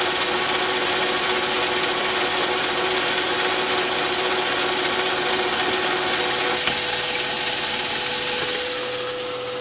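Myford ML7 lathe running with the power feed engaged, its motor and gear train giving a steady hum and whirr as the carriage is driven slowly through the 12/25T fine-feed tumbler gear, which halves the feed rate. About six and a half seconds in one of the hum tones drops out, and a couple of seconds later the higher hiss eases off.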